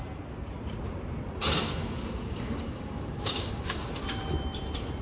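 City street ambience: a steady low rumble of traffic, with one sharp clack about one and a half seconds in, a few fainter clicks later, and a brief faint beep near the end.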